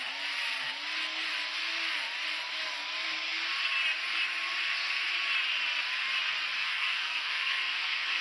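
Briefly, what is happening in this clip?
Angle grinder with a carving disc hollowing out the inside of a wooden bowl: a steady motor whine over a grinding rasp, the pitch dipping again and again as the disc bites into the wood.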